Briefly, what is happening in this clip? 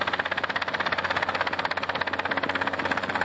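Safari 500 light helicopter flying low near the ground.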